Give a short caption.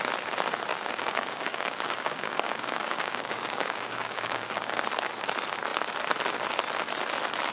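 Steady rain falling, a dense even patter of drops.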